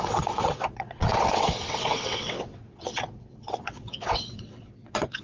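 ChomChom reusable pet hair roller being rolled over a quilted fabric futon cover, its roller brushing against the fabric in uneven strokes as it picks up cat fur. The rolling stops about two and a half seconds in, followed by a few light clicks from handling the plastic roller.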